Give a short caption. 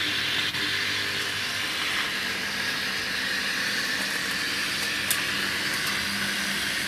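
H0-scale model tram running on layout track: a steady whirring hiss from its small motor and wheels over a low hum, with a few faint clicks.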